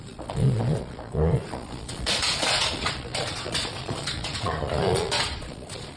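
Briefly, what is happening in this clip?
Pit bull dogs at play: short low growls, four or five of them, with claws clicking on a hardwood floor in between.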